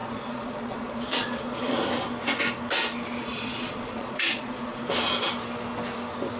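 Inside a VIRM train's driver's cab: a steady electrical hum with five sharp clicks and knocks, the loudest about two and a half seconds in, and two short hissing bursts.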